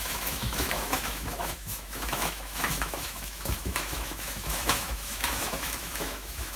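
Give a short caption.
Seven-week-old puppies playing: paws and claws scrabbling and clicking on a laminate floor.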